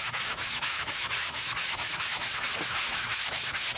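Hand sanding with an 80-grit sanding block on a spackled model-airplane wing: a fast, even back-and-forth scrubbing, about five strokes a second.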